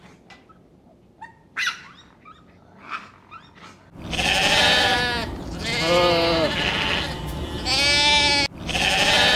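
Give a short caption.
A string of animal sounds.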